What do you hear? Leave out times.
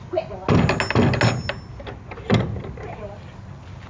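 Door of a wooden-framed wire-mesh pen banging and rattling.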